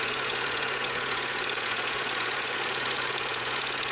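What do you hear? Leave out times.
8mm film projector running steadily: a constant motor hum with the even mechanical chatter of the film transport.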